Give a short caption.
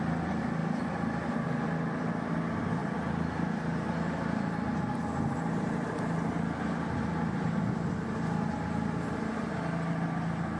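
CrossCountry Voyager diesel multiple unit.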